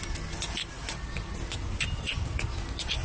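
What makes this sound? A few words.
clicks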